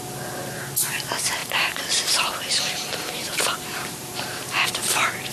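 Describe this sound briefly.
A person whispering in short breathy bursts over a faint steady hum.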